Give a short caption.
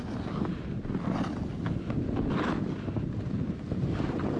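Wind buffeting the microphone during a fast descent through powder snow, with several hissing swishes as a snowboard's edges carve turns through the snow.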